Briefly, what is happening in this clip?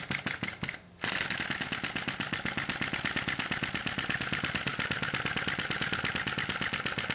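Sai Hu V1-45 flame-licker (vacuum) model engine, still hot from an earlier run, started by hand and running with a rapid, even ticking clatter.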